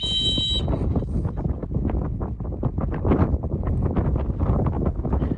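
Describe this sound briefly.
Dog-training whistle blown in short, shrill blasts to signal a retriever running a land blind.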